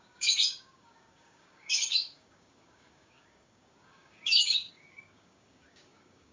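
A bird chirping: three short, high-pitched bursts of chirps spaced a couple of seconds apart.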